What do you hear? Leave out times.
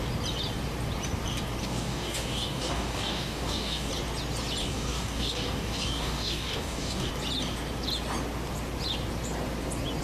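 Small birds chirping and calling over and over in the trees, with a few louder calls now and then, over a steady low outdoor rumble.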